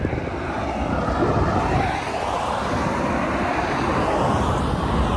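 A passing motor vehicle: a steady rushing noise that swells in the middle and eases off toward the end.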